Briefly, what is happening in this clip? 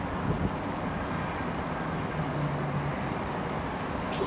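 Steady outdoor ambience: an even, low rushing noise with a few faint clicks.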